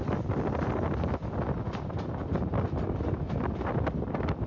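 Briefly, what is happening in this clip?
Wind buffeting the microphone out of a moving train's window, over the steady rumble of the carriages running on the track, with irregular clicks and clatter.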